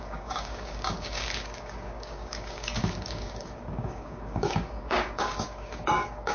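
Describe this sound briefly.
Liquid seasonings poured into a stainless steel mixing bowl, splashing and dripping.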